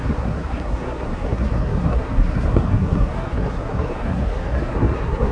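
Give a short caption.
Onewheel electric board rolling along a paved trail, with heavy wind rumble on the microphone and a faint steady whine underneath.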